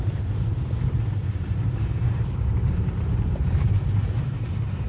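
Steady low rumble of a car's engine and tyres on a snow-covered mountain track, heard from inside the cabin.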